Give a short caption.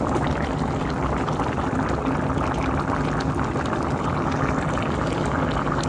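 Pot of green beans, potatoes and ham hock in broth at a rolling boil: steady bubbling.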